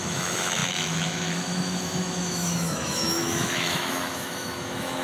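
Align T-Rex 500 RC helicopter flying overhead: a steady rotor-and-motor hum whose pitch shifts about two and a half seconds in as it manoeuvres, with a faint high whine and a couple of soft blade whooshes.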